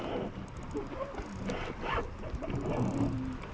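Fishing reel being wound in, its gears and ratchet clicking, as a hooked fish is brought up to the kayak.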